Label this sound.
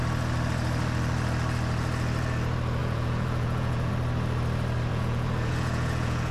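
tractor engine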